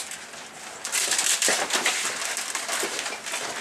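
Plastic wrapper of a Fig Newtons package crinkling as it is handled, a crackly rustle that starts about a second in.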